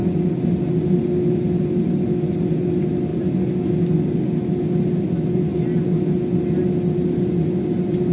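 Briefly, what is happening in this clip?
Steady engine drone and cabin hum heard inside a jet airliner's passenger cabin while it taxis, with one even, constant hum over the noise.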